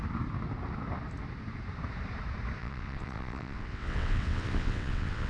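Atlas V rocket's RD-180 engine heard from the ground during ascent: a steady, deep rumble of exhaust noise that grows louder about three and a half seconds in.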